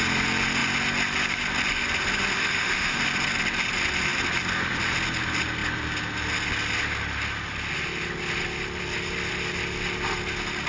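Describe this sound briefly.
Motorcycle engine running at road speed.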